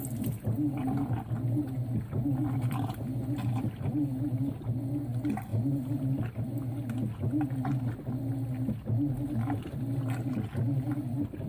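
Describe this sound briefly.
Brastemp Vantage high-efficiency top-load washer running its wash cycle with a load of towels: a low motor hum that swells and dips in a steady rhythm as the load is moved, with water splashing onto the towels.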